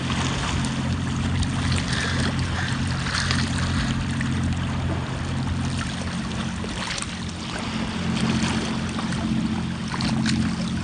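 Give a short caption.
Shallow sea water lapping and splashing around rocks at the shore.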